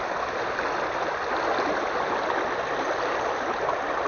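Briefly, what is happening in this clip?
River water rushing and churning along the bank in a steady, even rush.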